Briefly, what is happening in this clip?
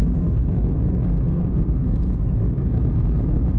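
Loud, steady low road and engine rumble inside a moving car's cabin.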